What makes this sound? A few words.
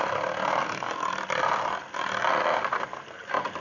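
toy mixer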